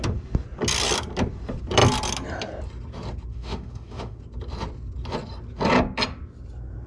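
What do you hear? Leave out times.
Ratcheting wrench clicking as it turns the nut on a Porsche 996's front tuning-fork control arm bolt.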